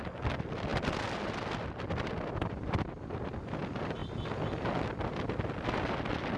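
Heavy wind buffeting the microphone of a camera on a moving motorcycle, with the motorcycles' engine and road noise underneath.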